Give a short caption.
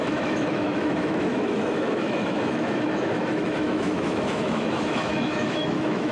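Intermodal freight train's flatcars carrying semi-trailers rolling past at steady speed: continuous wheel-on-rail rumble and clatter with a steady humming tone over it.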